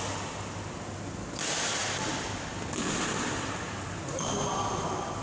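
Badminton shuttlecocks struck hard with rackets in a feeding drill: four sharp hits about a second and a half apart, each ringing on in the hall's echo.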